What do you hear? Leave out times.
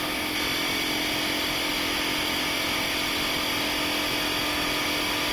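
Bulkon hermetic refrigerant compressor with its shell cut open, running loudly and steadily with no oil in it, a steady hum that shifts slightly in pitch a couple of times: a compressor being run dry to destruction.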